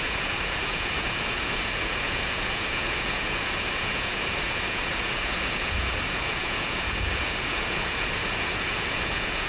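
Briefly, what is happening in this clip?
Creek rapids rushing in a steady, even hiss.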